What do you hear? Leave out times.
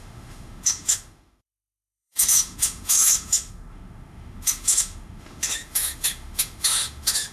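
European hamster giving short, sharp, high-pitched squeaks in quick irregular runs.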